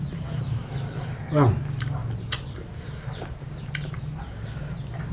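Close mouth smacks and chewing from two people eating rice and noodles by hand, heard as scattered short clicks over a steady low hum. Faint bird chirps sound in the background, with one louder falling call about one and a half seconds in.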